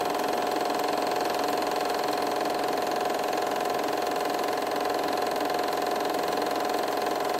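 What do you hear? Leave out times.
Film projector running.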